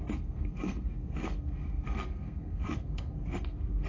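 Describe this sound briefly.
A Birthday Cake Oreo, a crisp chocolate sandwich cookie, bitten and chewed close to the microphone: a crunching bite.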